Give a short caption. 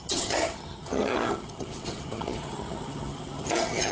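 Chef's knife chopping through asparagus stalks onto a wooden butcher-block cutting board: a few separate strikes of the blade on the board.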